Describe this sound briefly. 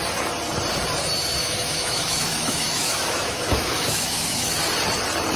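Vacuum cleaner running with a steady, even hiss and a faint high whine.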